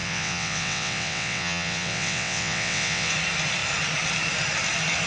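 A steady engine idling with a constant low hum and an even hiss over it.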